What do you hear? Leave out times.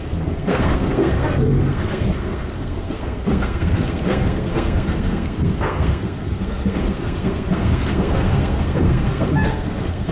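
Passenger railway carriage running along the track, heard from inside: a steady low rumble of the wheels on the rails, with clicks over the rail joints and short squeaks now and then.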